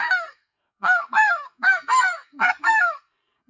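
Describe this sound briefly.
NoCo White Out snow goose call blown with a tongued "da-ta" air presentation, giving the snow goose bark.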